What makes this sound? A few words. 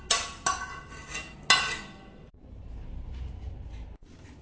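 spoon on pan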